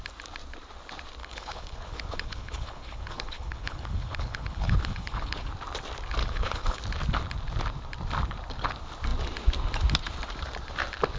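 Footsteps of people walking over dirt and rubble, irregular steps with scuffs, over a low uneven rumble from the moving handheld camera.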